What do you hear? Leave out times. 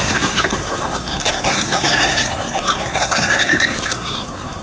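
A gathered flock of geese, greylags among them, honking over and over, mixed with calls from ducks and other waterfowl close by.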